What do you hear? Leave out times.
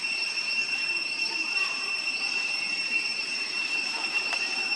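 Steady high-pitched insect drone.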